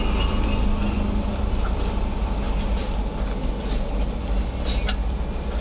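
Steady low rumble of background noise, with a few faint wet clicks from hands squeezing a raw hilsa fish to push out its roe.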